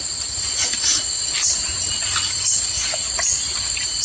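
Steady high-pitched drone of insects from the surrounding vegetation, with a few faint scattered ticks.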